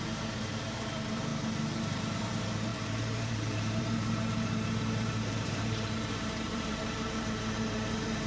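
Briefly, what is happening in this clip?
Engine of a 38-inch Cub Cadet riding lawn mower running steadily while mowing, a continuous engine hum with small wavers in pitch.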